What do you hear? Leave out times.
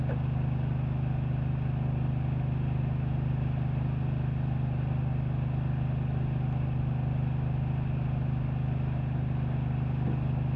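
Pressure washer's engine running steadily under a hiss of spray.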